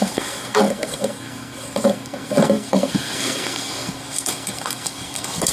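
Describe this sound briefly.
Empty plastic water bottles being knocked and pushed about by a ferret: scattered, irregular hollow plastic clicks and knocks, over a faint steady low hum.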